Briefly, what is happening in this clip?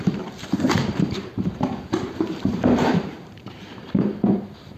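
Cardboard box being opened by hand: flaps pulled back and rustling, with several irregular knocks against the cardboard.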